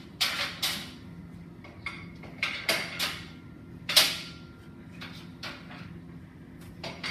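Scattered knocks and clatter of gym equipment, the loudest about three and a half seconds in, over a steady low hum.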